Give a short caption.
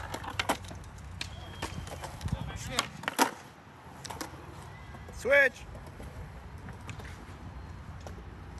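Skateboard wheels rolling on smooth concrete with a steady low rumble. Many sharp wooden clacks sound over it, from the board popping, hitting and sliding on a concrete ledge, and landing.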